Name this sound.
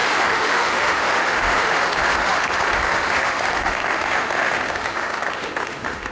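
applause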